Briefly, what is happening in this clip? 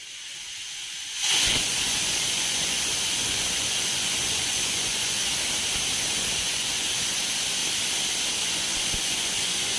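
Pressure cooker on a gas stove venting steam: a steady, loud hiss with faint high whistling tones.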